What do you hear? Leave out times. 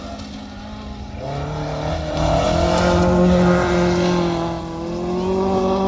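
Rally car driving at speed on a gravel stage.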